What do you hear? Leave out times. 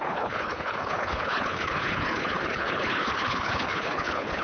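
Road and wind noise of a moving vehicle, heard from inside it while driving.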